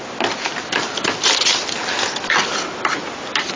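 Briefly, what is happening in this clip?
Painted paper and card being handled, folded over a cardboard edge and pressed down on a tabletop: irregular rustling and crinkling with small sharp taps.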